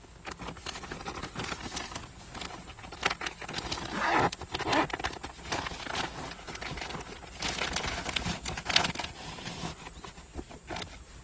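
Rustling and crinkling of a fleece blanket and wrapped bedding being handled and pressed into a storage case, with small knocks against the case. It comes in irregular handling noises, busiest about halfway through and again near two-thirds of the way.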